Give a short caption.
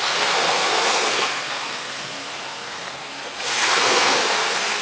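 Small waves breaking and washing up a sand-and-pebble shore, in three surges.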